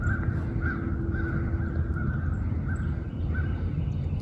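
A bird calling over and over in short, faint notes, about two a second at uneven spacing, over a low steady rumble.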